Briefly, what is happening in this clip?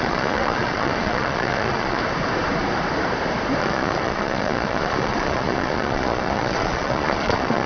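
Steady outdoor rushing noise, even and unbroken.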